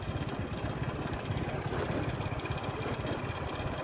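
A small vehicle engine running steadily at cruising speed, heard from on board, with a fast, even low pulse and a steady rushing noise over it.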